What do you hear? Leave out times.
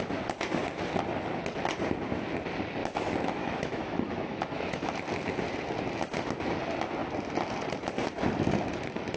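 Many fireworks and firecrackers going off at once: a dense, continuous crackle of bangs and pops.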